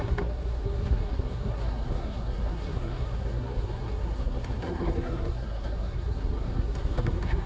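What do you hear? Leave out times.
Flatbed tow truck's engine running steadily while its winch pulls a car up the bed by a cable.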